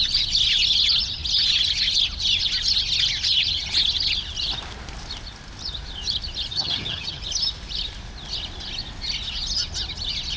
Berlin, Schinkestr., Spielplatz - playground ambience /w sparrows
many sparrows (Hausspatzen) in a bush at playground Schinkestrasse
(Sony PCM D50, AOM5024)
28 December 2020, 11:10